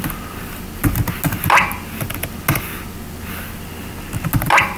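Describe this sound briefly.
Computer keyboard being typed on slowly: scattered single keystroke clicks, sometimes two in quick succession, with pauses between, over a low steady hum.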